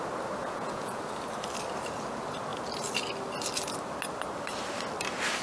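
Ice-fishing tackle handled at a hole in the ice: three sharp clicks about halfway through, followed by a brief scrape, over a steady outdoor wind hiss.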